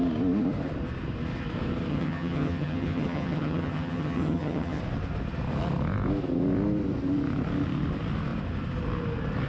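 Dirt bike engine revving up and down as the rider works the throttle along a tight trail, over a steady low rumble; the revs climb sharply near the end.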